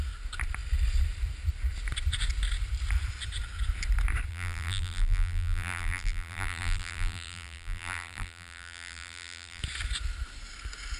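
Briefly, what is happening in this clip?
Wind rumbling over a GoPro's microphone with the scrape and chatter of edges carving over packed snow during a downhill run.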